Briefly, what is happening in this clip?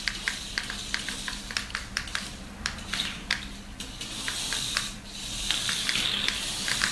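Micro RC racing car's tiny electric drive motor and gears whirring in short bursts, swelling and dropping as it drives. Rapid sharp clicks run throughout.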